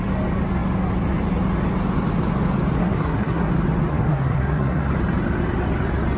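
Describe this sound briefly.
Diesel locomotive and container freight train passing close alongside, a steady loud low engine drone with running noise, heard from inside a passenger carriage.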